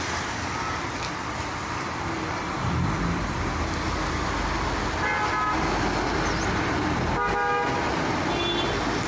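Road traffic running steadily, with three short vehicle horn toots about halfway through and soon after.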